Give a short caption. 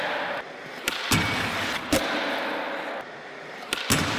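Skateboard wheels rolling on a concrete floor, broken by several sharp cracks of the board popping and slapping down as tricks are landed.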